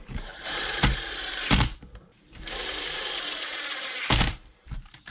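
Cordless drill/driver driving screws into an RC truck's chassis plate. It runs in two steady whirring stretches of a second and a half and two seconds, with sharp knocks as the screws seat, and starts a third run near the end.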